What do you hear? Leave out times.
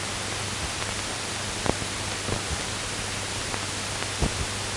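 Steady hiss with a low hum and a few scattered clicks.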